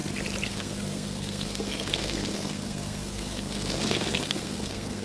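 Water pouring from a garden hose onto plants and soil, splashing that swells every second or two.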